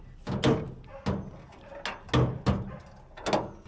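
A blade chopping into wood: a run of irregular heavy strikes, roughly two a second, some coming in quick pairs.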